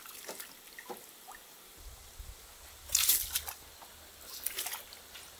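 Water splashing and sloshing in a plastic tub as live fish are scooped out with a landing net and seafood is scrubbed by hand in the water; the splashes come in irregular bursts, the loudest about three seconds in. A low steady hum comes in about one and a half seconds in.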